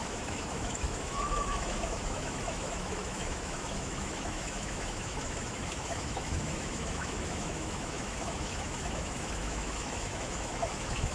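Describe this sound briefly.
Outdoor nature ambience.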